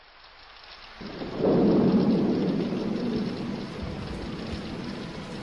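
Steady rain hissing as it fades in, with a roll of thunder that swells about one and a half seconds in and slowly dies away under the rain.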